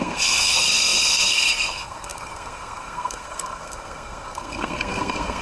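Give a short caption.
Scuba diver breathing through a regulator underwater: three breaths, each pairing a burst of exhaled bubbles with the hiss of the regulator on the inhale.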